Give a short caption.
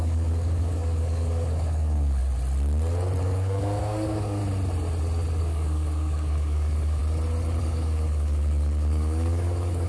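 Race-built Honda Civic four-cylinder engine through a loud open exhaust, held at a steady high idle and blipped several times, the revs swinging up and falling back each time.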